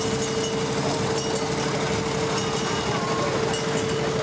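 Engines running with a steady hum and a continuous mid-pitched tone, as scale-model Sentinel and Foden steam waggons drive slowly past.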